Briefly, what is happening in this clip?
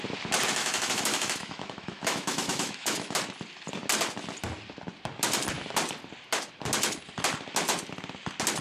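Machine guns firing long bursts of automatic fire, several guns overlapping into an almost unbroken rattle of shots with only brief gaps.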